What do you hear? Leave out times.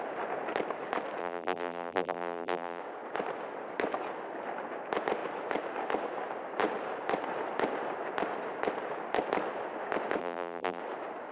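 Aerial fireworks bursting in a fast, continuous barrage.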